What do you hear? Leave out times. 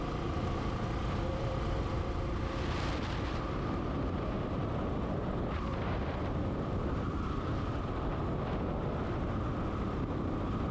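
Royal Enfield motorcycle riding at highway speed, its engine under a steady rush of wind on the microphone.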